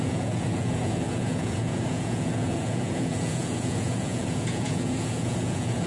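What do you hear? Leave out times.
Steady low drone of ventilation fans drawing air through the overhead exhaust ducts of tabletop barbecue grills, even and unbroken throughout.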